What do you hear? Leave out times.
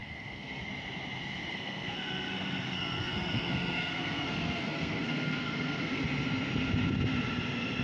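Electric multiple-unit commuter train moving slowly at the station platform.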